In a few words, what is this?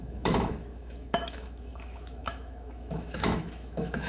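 spoon and pot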